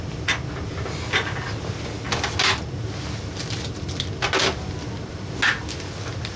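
Hands handling small objects: five separate sharp clicks and knocks, spaced irregularly, over a low steady hum.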